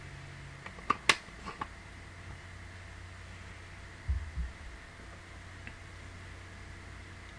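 Steady low room hum, broken by a few sharp clicks and knocks about a second in and two dull low thumps near the middle. These are handling noises close to a desk microphone as a drink from a plastic bottle is finished and the bottle is put away.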